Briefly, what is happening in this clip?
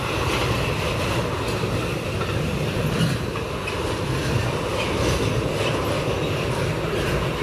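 Container freight train approaching and passing at speed.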